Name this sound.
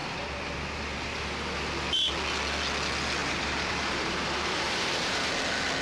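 tractor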